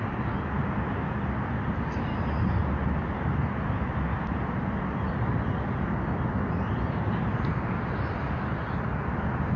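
Steady, even outdoor rumble with no distinct events, strongest in the low end.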